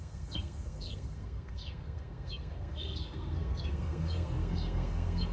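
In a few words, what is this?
bird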